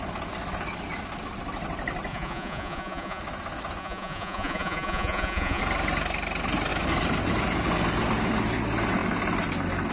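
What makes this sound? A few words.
tractor engine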